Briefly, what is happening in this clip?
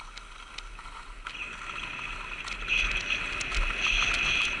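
Skis sliding and scraping over firm, chopped snow on a downhill run, with wind rumbling on a body-worn camera's microphone.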